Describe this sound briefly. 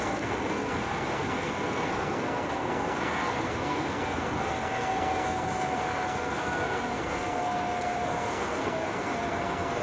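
Kintetsu commuter train running on the rails, heard from inside the front car.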